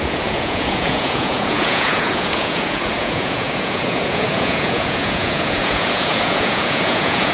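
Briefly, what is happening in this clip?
Sea waves breaking and washing on a sandy beach, with wind on the microphone.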